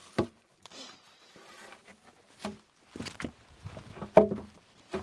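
Scattered knocks and thuds, the loudest a little before four and a half seconds in, from rough-sawn cherry boards being handled and set down.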